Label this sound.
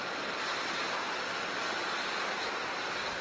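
airplane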